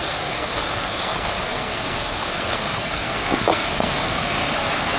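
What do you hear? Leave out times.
Steady rushing noise of a broad curtain waterfall and its plunge pool.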